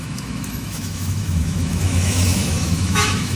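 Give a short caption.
Steady low rumble of a taxi's engine and tyres heard from inside the cabin in city traffic, with brief car horn toots.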